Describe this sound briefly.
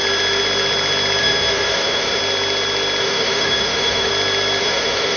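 Belt grinder running with a steady whine while a small sheet-metal scabbard fitting is held to the belt.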